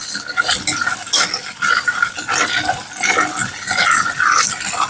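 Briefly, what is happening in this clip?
Chicken pieces deep-frying in a steel pot of hot oil, bubbling and crackling steadily during the first, lower-temperature fry of a double fry. Metal tongs knock against the pot now and then as pieces are lifted out.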